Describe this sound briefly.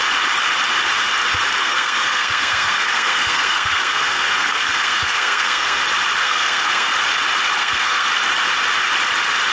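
Steady rushing of river water running through a small riffle.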